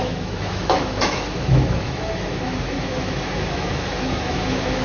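A steel spoon scrapes and knocks against a steel kadhai three times in the first second and a half, each knock ringing briefly, as sauce-coated onions and green chillies are stirred. Then a steady sizzle as they fry on high flame.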